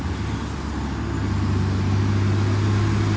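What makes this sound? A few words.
truck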